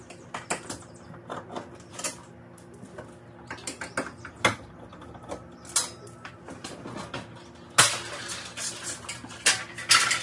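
Scattered clicks, taps and knocks of a sheet-metal breaker-panel cover and interlock kit plate being handled while the plate's hole positions are marked. A longer scraping rattle comes about seven and a half seconds in and again near the end as the cover is taken off the panel. A faint steady hum runs underneath.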